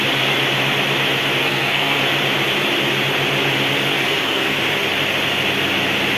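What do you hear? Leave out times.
Steady fan-like hiss with a low machinery hum underneath, unchanging throughout.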